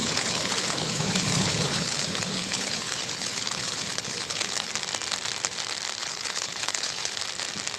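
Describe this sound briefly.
Heavy rain hissing steadily.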